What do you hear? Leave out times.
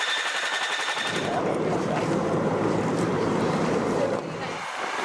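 Tandem-rotor CH-47 Chinook helicopter: loud, rapid rotor chop with engine and turbine noise, and a high whine in some stretches.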